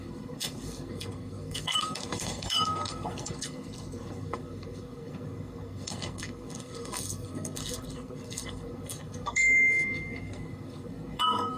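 Tableware clinking as a white ceramic bowl and plate are handled: short ringing clinks around one and a half to two and a half seconds in and again near the end, with one louder clink about nine and a half seconds in that rings on for about a second.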